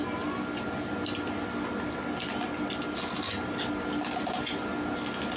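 Crisp clicks and crackles of food being handled and eaten at a foil-covered table. They come in a quick irregular run, thickest from about two to four and a half seconds in, over a faint steady hum.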